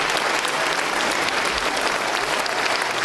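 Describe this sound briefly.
Theatre audience applauding with dense, steady clapping.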